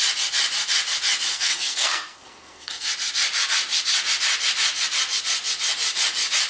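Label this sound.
ruler scraping sand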